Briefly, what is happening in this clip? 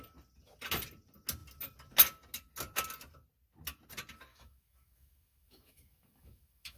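Steel grill-guard mounting bracket knocking and scraping against the vehicle's frame as it is worked into position by hand.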